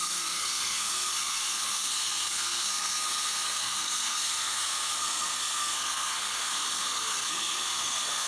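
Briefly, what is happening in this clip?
Fiber baler's hydraulic power unit running steadily, a constant motor-and-pump whine with a high tone over a hiss, while the bale is held compressed for tying.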